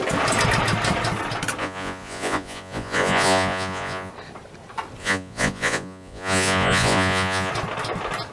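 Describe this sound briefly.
A Woodland HM122 sawmill's small gasoline engine being cranked to start.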